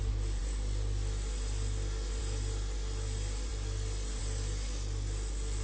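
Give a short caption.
Electric bench buffer running.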